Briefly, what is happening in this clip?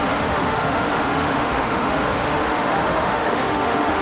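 Steady, loud drone of a ship's deck machinery, an even mechanical noise with several held hums in it.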